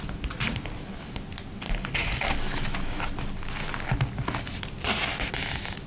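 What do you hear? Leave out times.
Paper pages of a thick scrapbook-style journal being turned and handled: rustling and crinkling with many small taps and clicks, coming in uneven bursts.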